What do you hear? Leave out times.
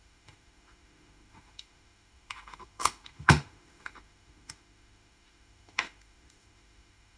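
Socket ratchet wrench tightening a nut on the front panel of a lathe's motor controller box.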